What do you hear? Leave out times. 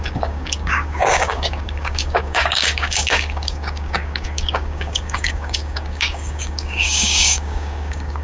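Close-miked eating of shellfish: chewing and crunching, with scattered sharp clicks and cracks as seafood shells are broken and peeled apart by hand.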